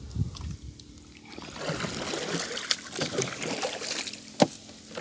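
A paddle splashing and sloshing in the water beside a small bamboo-outrigger canoe, for about three seconds in the middle, with a sharp knock near the end.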